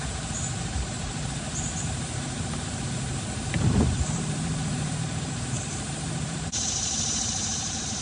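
A small motor running with a steady low hum, with a soft knock about three and a half seconds in.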